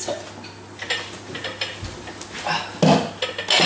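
Kitchen items being cleared off a worktop: faint clinks and rustles, then a sharp knock about three seconds in and a second, noisier clatter just before the end.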